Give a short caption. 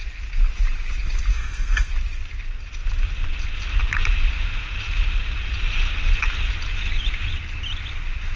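Mountain bike riding down a dirt trail: wind rumbling steadily on the microphone, with scattered sharp clicks and rattles from the bike over rough ground.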